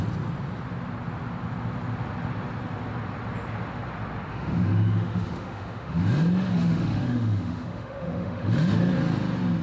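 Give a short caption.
2022 Toyota Sequoia's 5.7-litre V8 heard from its single exhaust outlet.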